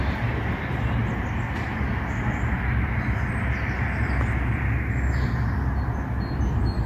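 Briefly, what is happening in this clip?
Steady low hum and rumble from an Oslo metro train standing at the platform.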